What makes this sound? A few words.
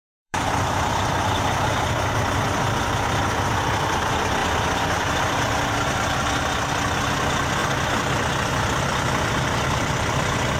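truck engine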